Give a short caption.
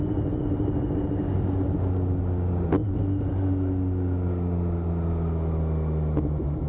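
BMW K1200S inline-four motorcycle engine heard from the rider's seat, running steadily at road speed with its pitch drifting.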